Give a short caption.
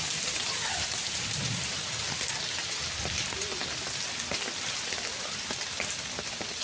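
Rain falling on wet ground and foliage.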